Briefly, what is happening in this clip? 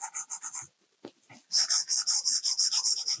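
Stylus scratching across an iPad Pro screen in quick back-and-forth drawing strokes, in several runs of rapid strokes separated by short pauses.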